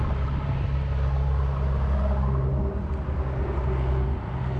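Motor vehicle engine running close by, a loud, low, steady rumble with a slight drop in level near the end.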